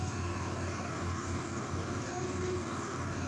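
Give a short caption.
Small engine-driven water pump running steadily at a constant speed.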